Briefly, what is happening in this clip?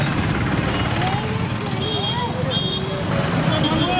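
Busy town-street traffic: motorcycle, scooter and autorickshaw engines running past, with people talking in the street.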